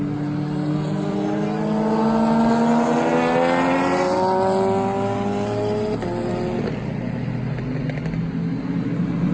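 Super GT race car engines accelerating hard through a wet corner, the note climbing steadily, then stepping down sharply about six seconds in as a car shifts up, after which the engines run on at a more even pitch.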